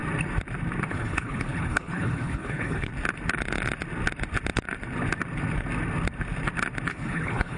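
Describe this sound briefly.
Steady rushing road and wind noise picked up by a camera mounted on a moving bicycle, with many small knocks and rattles as the bike rolls over rough pavement.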